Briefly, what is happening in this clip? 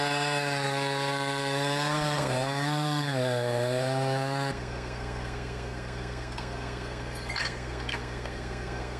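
Echo CS-590 chainsaw cutting through a log, its engine pitch dipping and rising as the chain loads in the cut.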